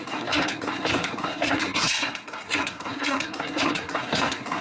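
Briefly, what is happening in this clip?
Hot bulb stationary oil engine (Triumph/Invincible) running, its moving parts clattering in a rapid, even rhythm over a steady low hum.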